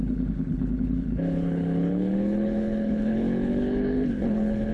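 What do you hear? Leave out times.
Yamaha R1 sportbike's inline-four engine idling.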